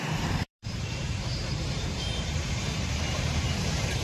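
Steady outdoor road-traffic noise, a continuous low rumble with hiss, cutting out completely for a split second just under a second in.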